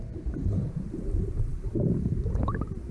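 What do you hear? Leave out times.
Muffled underwater sound picked up by a GoPro in its waterproof housing as a snorkeler swims.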